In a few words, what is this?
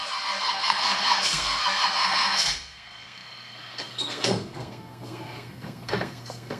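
engine starter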